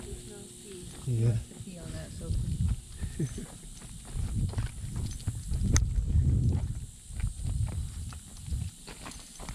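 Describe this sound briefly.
Footsteps on a concrete sidewalk during a dog walk, a steady run of short hard steps.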